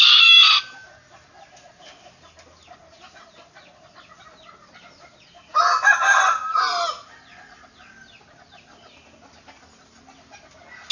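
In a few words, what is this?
rooster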